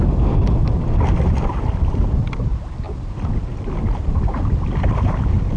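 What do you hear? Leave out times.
Wind buffeting the microphone over the lap of lake water against a small boat's hull.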